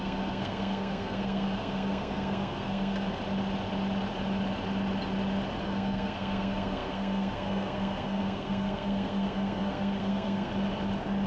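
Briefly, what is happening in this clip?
Ladder truck's engine running steadily, with an even pulsing hum, while the aerial ladder is worked.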